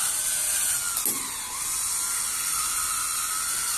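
Electric wine opener's small motor whining steadily as it drives its corkscrew into the cork of a wine bottle, with one sharp click a little under one and a half seconds in; the whine dips in pitch just after the click, then rises again.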